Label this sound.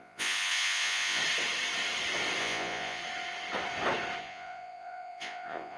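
train air brake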